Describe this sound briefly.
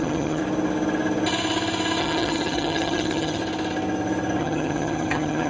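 Benchtop band saw running steadily.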